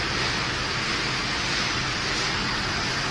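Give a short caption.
Snack-food production line machinery running steadily: a constant hiss with a faint low hum underneath, from the conveyors, motors and fans moving puffed cheese balls.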